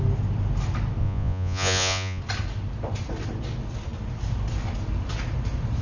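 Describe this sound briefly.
Bouquet wrapping rustling as it is handled and folded around a hand-held bouquet.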